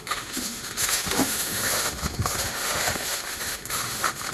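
Sheets of aluminium foil crinkling and crackling as they are handled and folded, a little louder from about a second in.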